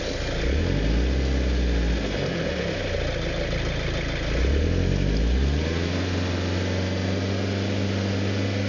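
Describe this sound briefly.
Frontera 4x4's engine running under load off-road, its revs rising and falling again and again as the vehicle is worked slowly over rough, steep ground.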